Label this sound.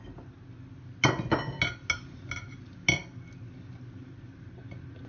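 dishes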